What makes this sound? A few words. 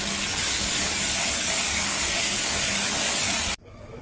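running water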